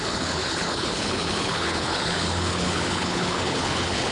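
Steady rushing hiss and low roar from an aluminium steamer pot on a lit burner, with its lid lifted off so the steam comes out freely; it grows a little louder over the first couple of seconds, then holds.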